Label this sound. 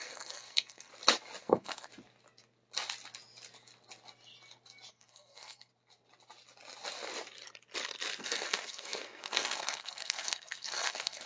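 plastic bag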